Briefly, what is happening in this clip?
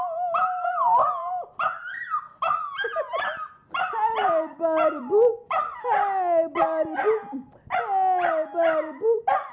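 A miniature schnauzer howling.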